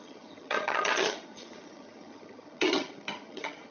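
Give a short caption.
Parts of a Moulinex food-processor steamer (steel basket, plastic trays and a glass lid) clattering and knocking as they are stacked and set in place.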